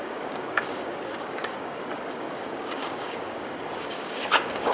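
Page of a picture book being turned by hand: a few soft paper flicks and rustles over a steady room hiss, with a couple of slightly louder ones near the end.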